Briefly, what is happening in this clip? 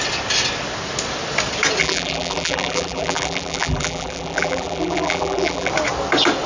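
Great tit hammering a seed with its bill on the wooden bird table to crack it open: irregular sharp taps.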